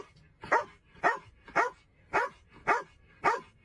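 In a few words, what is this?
dog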